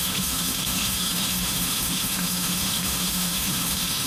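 Water running steadily from a tap while varnished nitro engine parts are washed.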